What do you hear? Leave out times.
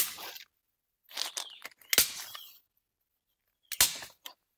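Plastic tarpaulin sheeting being pulled and worked into place by hand: irregular bursts of crinkling and rustling, some sharp and some drawn out, with a few short pauses.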